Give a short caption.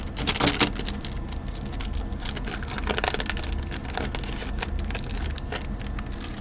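Clear plastic sleeve of a pack of metallic foil origami paper crinkling as it is handled and the foil sheets are slid back inside: a running patter of small crackles.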